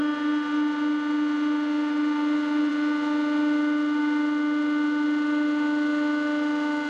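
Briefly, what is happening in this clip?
Hydraulic press running as the ram descends, its pump giving one steady held tone with overtones.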